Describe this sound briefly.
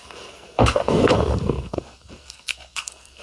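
A child chewing frog-shaped gummy candies: many short, irregular clicks of chewing.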